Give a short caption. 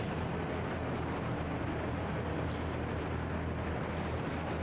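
Inline hockey rink sound: a steady rumble of arena noise and skate wheels rolling on the plastic tile floor.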